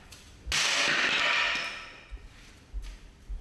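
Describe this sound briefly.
Hatchet chopping into the dark wooden legs and rails of a broken-up chair.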